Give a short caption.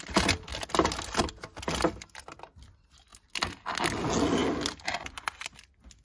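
Rummaging in a pantry shelf: clear plastic storage bins clacking and sliding and snack packaging rustling, in a string of irregular clicks and short rustles.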